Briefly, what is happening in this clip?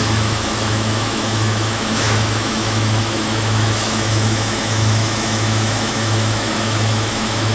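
TIG welding arc on a steel pipe joint.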